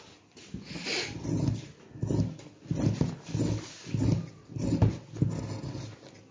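Large steel tailor's shears cutting through a layer of fabric on a table: a steady run of snips, about one every two-thirds of a second.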